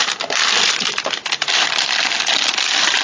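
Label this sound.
plastic bag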